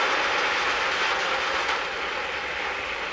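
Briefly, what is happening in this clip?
Rolling noise of a freight train's tank wagons on the rails as the train pulls away.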